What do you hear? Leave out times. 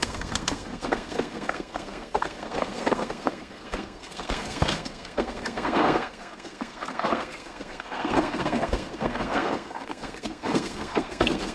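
Mountain bike riding over rough, stony trail: tyres crunching on loose ground and the bike rattling, with many irregular knocks and clicks.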